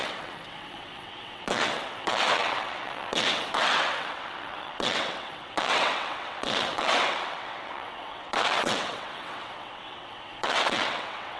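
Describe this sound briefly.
Consumer aerial repeater firework cake (Jabs 'Hollywood Nights' C-11) firing shot after shot.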